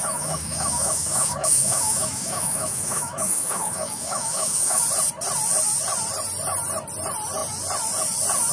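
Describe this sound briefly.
Paint spray gun on a long hose spraying coating onto roof tiles: a loud steady hiss with a fast, even pulsing underneath.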